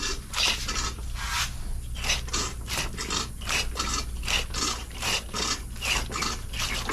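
Hand pump of a battery watering kit worked in steady strokes, about two to three a second, each stroke a short scratchy scrape, pushing distilled water through the watering lines into golf cart batteries.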